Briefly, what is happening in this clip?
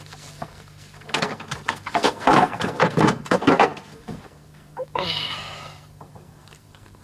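Rustling and crackling of plastic bags and paper being handled.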